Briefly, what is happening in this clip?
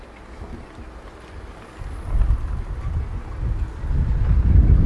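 Wind buffeting the microphone.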